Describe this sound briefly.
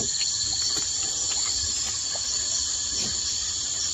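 Steady night chorus of crickets and other insects, a continuous high-pitched trill.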